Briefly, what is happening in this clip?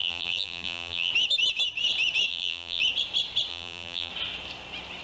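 Wild birds calling: scattered short chirps.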